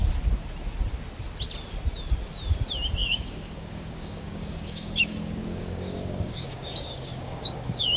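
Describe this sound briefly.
Several small birds chirping and singing.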